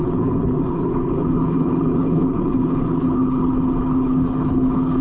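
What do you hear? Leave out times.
Harley-Davidson V-twin engine running steadily at highway cruising speed, with road and wind noise.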